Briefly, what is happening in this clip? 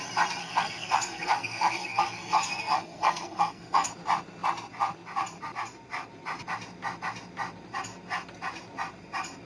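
Sound-decoder steam chuffing from an O gauge model pannier tank locomotive.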